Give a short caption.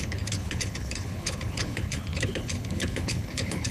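Hydraulic floor jack being pumped to lift a car.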